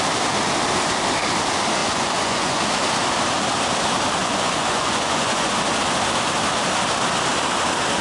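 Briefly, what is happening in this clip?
Muddy flash-flood torrent of the Virgin River rushing and churning over rocks in a steady, loud wash of water noise.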